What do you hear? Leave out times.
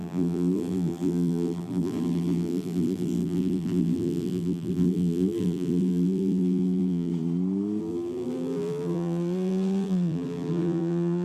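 Honda CB400Four's air-cooled inline-four through a short aftermarket exhaust, its revs climbing and dropping again and again.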